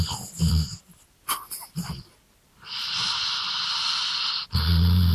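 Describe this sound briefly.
Weimaraner snoring in its sleep.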